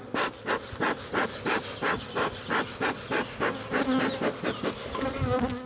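A beekeeper's bellows smoker being pumped in quick, even puffs, about three a second, over the buzzing of honeybees on an open hive; the puffing stops with a sharper knock just before the end.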